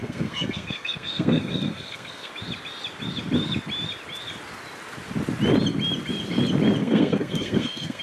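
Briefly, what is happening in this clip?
Fledgling osprey begging to be fed.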